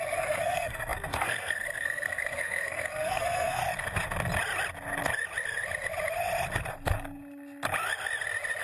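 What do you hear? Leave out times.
Brushless electric motor and four-wheel-drive gear train of a Maverick Strada XB Evo S RC buggy whining, the pitch rising and falling with the throttle, over the noise of tyres churning loose sand, as heard from a camera bolted to the chassis.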